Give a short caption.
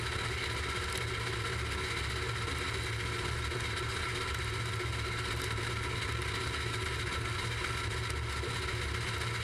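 Oil-burning R class Hudson steam locomotive running at speed, heard from a camera on top of its boiler: a loud, unbroken rush of wind and exhaust with a deep rumble beneath and a few steady whistling tones, no separate exhaust beats.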